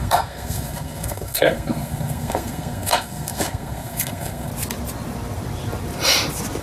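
Sleeved trading cards handled and set down on a playmat: a few short, sharp taps spread out over several seconds and a soft swish near the end, over a faint low hum.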